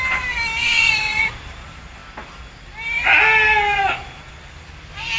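A cat meowing three times: a long meow at the start, a shorter one in the middle, and another beginning near the end.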